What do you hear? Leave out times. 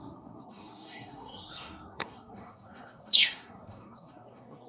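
Pet cockatiels chirping: a run of short, high chirps.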